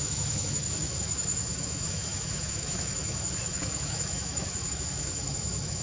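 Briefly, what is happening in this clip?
Insects calling in a steady, high-pitched drone over a low steady rumble.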